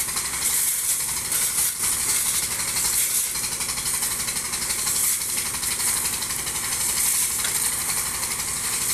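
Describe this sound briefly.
Engine of a gravel-dredging pump running steadily, with a constant rushing hiss of water and pebbles pouring from its discharge pipe into a dump truck bed.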